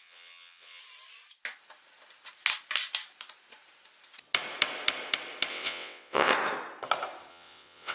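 A cordless drill whirs for under two seconds and stops. After some handling clicks, a steel rod is tapped with a hammer, about six quick strikes that ring metallically, followed by a brief scraping rustle and a click.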